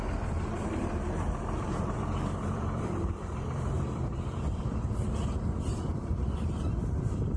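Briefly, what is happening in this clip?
Diesel engines of a crawler excavator and a dump truck running steadily under work.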